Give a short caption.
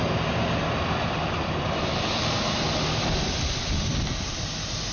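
Medium-duty diesel flatbed truck driving and manoeuvring, its engine running steadily.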